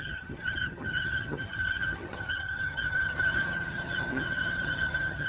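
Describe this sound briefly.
Miniature ride-on train running on its small-gauge track, its steel wheels giving a loud, steady high squeal against the rails.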